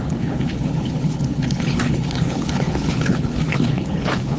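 Small wire whisk stirring thick buttermilk cornbread batter in a ceramic bowl: faint, irregular light clicks of the wires against the bowl and through the wet batter.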